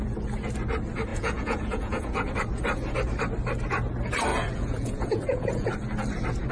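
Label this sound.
dog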